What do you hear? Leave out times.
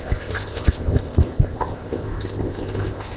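Chickens clucking faintly, with high little chick peeps, over the soft splashing of water running from a hose onto someone washing.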